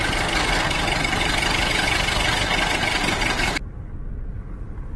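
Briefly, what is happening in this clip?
Tractor engine running loud and rough in deep floodwater as the tractor sinks, mixed with churning water.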